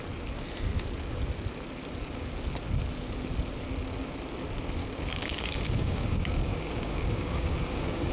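Bicycle rolling along a paved lane, heard from a camera mounted on the bike: a steady low rumble of riding noise. A few light clicks and a short rattle from the bike come near the middle.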